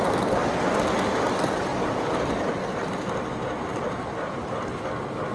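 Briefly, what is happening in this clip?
Lionel O-gauge model train running on the layout track: a steady rolling clatter of metal wheels over the rails.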